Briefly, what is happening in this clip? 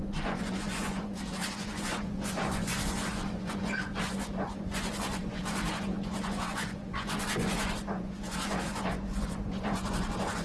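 Paintbrush strokes scratching and rubbing across a stretched canvas, many short strokes one after another, over a faint steady hum.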